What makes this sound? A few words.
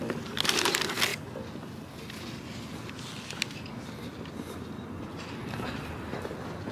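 rustling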